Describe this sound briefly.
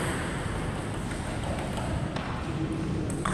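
Table tennis ball clicking off paddles and the table.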